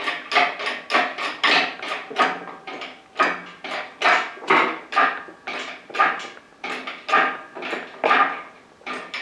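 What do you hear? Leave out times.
Manual hoist being worked to lift a heavy engine-and-gearbox load off the floor.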